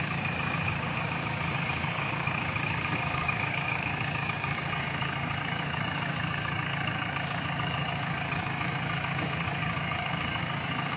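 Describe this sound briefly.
JCB backhoe loader's diesel engine running at a steady speed.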